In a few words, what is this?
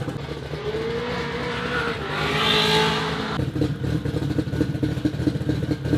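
car engine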